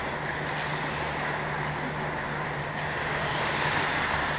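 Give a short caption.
Steady background noise of an indoor ice rink during hockey play: a constant low hum under a noise haze.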